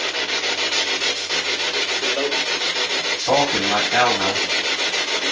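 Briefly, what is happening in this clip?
Ghost-hunting spirit box sweeping radio stations: a steady hiss of radio static broken several times by short snatches of voice, which the investigators take for spirit replies such as "I'm here".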